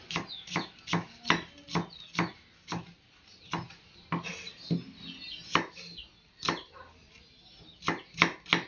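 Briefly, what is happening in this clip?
Knife cutting food on a cutting board.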